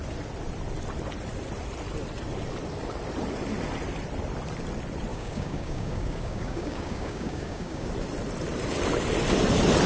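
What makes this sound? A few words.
waves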